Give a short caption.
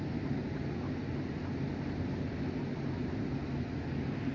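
Fire truck's diesel engine running steadily: a low, even hum with no change in pitch.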